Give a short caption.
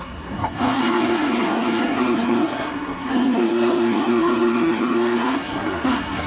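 Steam locomotive's chime whistle blowing a series of long blasts, several notes sounding together, with short breaks between them. The last blast is the longest and sags in pitch as it closes.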